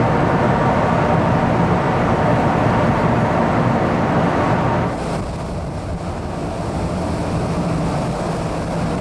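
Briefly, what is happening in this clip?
Car ferry MARY ELLEN under way: a steady drone from its diesel engines, mixed with wind on the microphone and rushing water. The mix shifts abruptly in level a few times.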